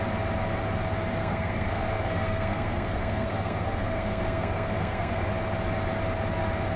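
Low, steady background hum and hiss, with a faint steady high tone running through it.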